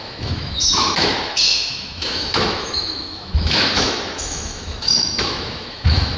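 Squash rally in an echoing court: a string of sharp, irregular strikes as the ball is hit and rebounds off the walls, with short high squeaks of the players' shoes on the hardwood floor.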